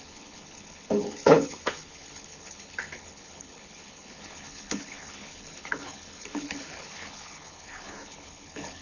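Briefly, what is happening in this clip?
Eggplant masala curry sizzling and bubbling in a nonstick kadai: a steady hiss.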